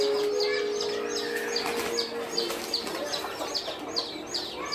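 A flock of hens calling, with a steady run of short, high, falling peeps about three times a second.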